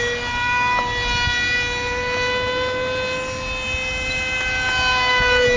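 Mini Horten RC flying wing's motor whining steadily in flight, one high tone with small wavers in pitch and a slight step about a second in.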